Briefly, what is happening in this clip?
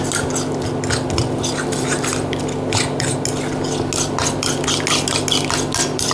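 Metal fork beating egg yolk in a ceramic bowl, the tines clicking rapidly against the bowl.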